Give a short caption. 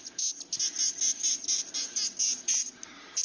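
Death's-head hawkmoth (Acherontia atropos) squeaking.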